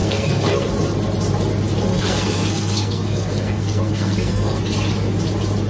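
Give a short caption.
Kitchen tap running into a stainless steel sink as fish is rinsed under it.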